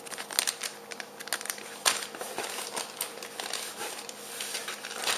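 Plastic bait packaging crinkling and rustling in irregular crackles as hands rummage in a cardboard shipping box, loudest about two seconds in and near the end.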